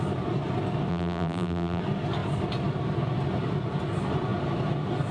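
Waste-vegetable-oil burner with a forced-air blower running steadily, its flame firing into a brick-lined steel drum furnace, with a few faint crackles.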